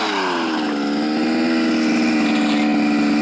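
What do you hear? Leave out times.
Two-stroke petrol engine of a Losi 5ive-T 1:5 scale RC truck running, its pitch falling and settling into a steady high drone.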